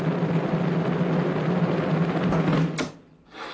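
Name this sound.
drum roll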